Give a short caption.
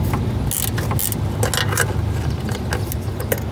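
A short stubby ratchet with an 8 mm socket clicking in short, irregular runs as the valve cover bolts are loosened.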